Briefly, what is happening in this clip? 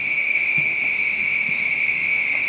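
Night insects, crickets by the sound of it, chirring in a continuous steady high-pitched chorus.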